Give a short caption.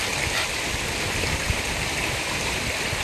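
Shallow stream trickling steadily, with small splashes and clicks from a Pekingese wading through the water.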